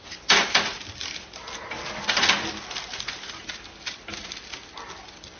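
Kittens play-fighting: scuffling and rustling on a fabric mat, with a short louder noisy burst about half a second in and another about two and a half seconds in.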